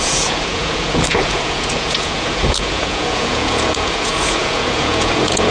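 Van heard from inside its cabin, running slowly with a steady low rumble as it drives onto a river car ferry's deck. A few sharp knocks and rattles come about a second apart through it.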